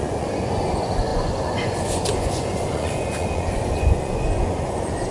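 Outdoor ambience: a steady low rumble with faint bird calls, and two soft low thumps in the second half.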